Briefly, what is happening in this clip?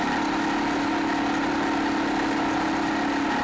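Phatmoto Rover motorized bicycle's 79cc four-stroke gas engine running steadily under way.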